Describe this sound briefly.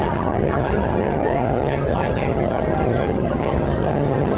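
Several people talking at once on the street, their voices overlapping into an unintelligible chatter.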